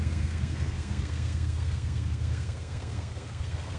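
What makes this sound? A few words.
vehicle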